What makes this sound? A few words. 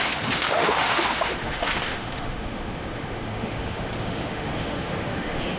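water splash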